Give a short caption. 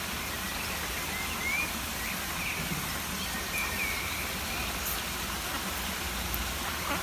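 Mallard ducks calling now and then with short, high calls over a steady watery hiss.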